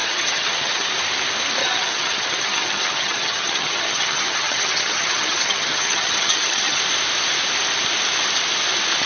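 Steady rain falling on a shallow rocky stream and the leaves around it: an even hiss.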